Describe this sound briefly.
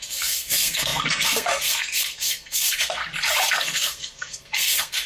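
A small brush scrubbing a refractory brick in a basin of water, with quick, irregular wet strokes and water splashing. The brick is being washed clean of dust left by cutting it with an angle grinder.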